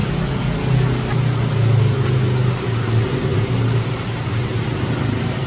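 A motor engine running steadily with a low, slightly wavering drone over a constant rush of noise.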